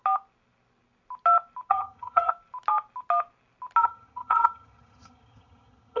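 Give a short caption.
Touch-tone telephone keypad dialing.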